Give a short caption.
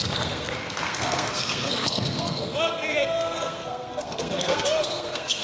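Live game sound of a basketball game in a gym: the ball bouncing on the court now and then, under players and spectators talking and calling out.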